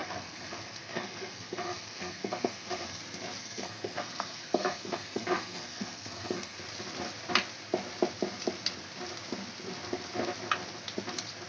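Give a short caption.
Wooden spatula scraping and knocking against a metal kadai while stirring chopped onion, green chilli and curry leaves frying in oil, with a light sizzle underneath. The strokes come irregularly, a few louder knocks standing out.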